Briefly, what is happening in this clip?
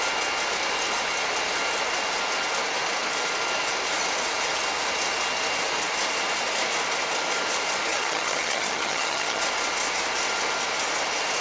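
Stationary V 160-family diesel locomotives, a red DB class 218 among them, idling: a steady engine and cooling-fan noise with a faint, thin, high whine.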